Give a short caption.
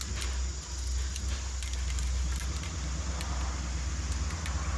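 A steady low rumble with scattered light clicks and small rattles as plastic irrigation solenoid valves and their wires are handled and shifted into place.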